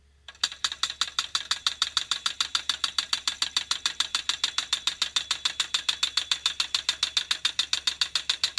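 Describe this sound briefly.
Hydraulic fence post thumper on an excavator arm hammering a steel fence post into the ground.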